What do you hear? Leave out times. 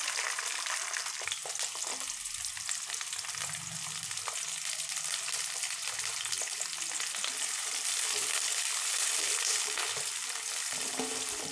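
Shallots sizzling in hot gingelly (sesame) oil in a steel pan.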